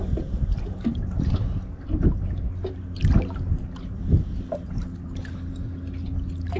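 Water sloshing and splashing against the side of an aluminium boat as a large flathead is held by the jaw in the water at the hull, with several short sharp splashes. A steady low hum runs underneath.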